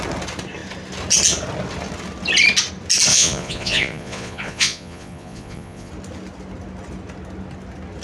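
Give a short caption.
A flock of budgerigars chirping in short high-pitched bursts on and off, with wings flapping as birds flutter about.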